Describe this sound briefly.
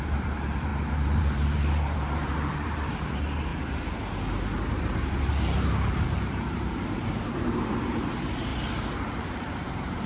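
Road traffic.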